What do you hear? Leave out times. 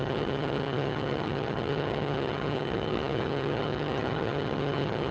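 Steady flight-deck noise of a Boeing 747-400ERF on final approach: an even rush of airflow and air conditioning over the engines, with a thin steady high whine.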